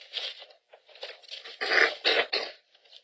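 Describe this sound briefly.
Sheets of paper being handled and shuffled: irregular rustling and crinkling that comes and goes.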